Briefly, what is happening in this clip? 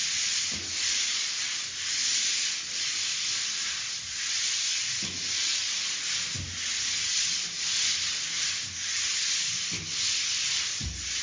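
Pole sander rubbing sandpaper over a textured drywall wall in steady, repeated up-and-down strokes, a dry scratching sound. A few dull knocks come in between the strokes, and there is a brief break late on.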